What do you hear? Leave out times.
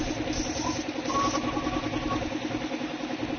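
A motor running steadily at an even idle, with a low, regular pulse.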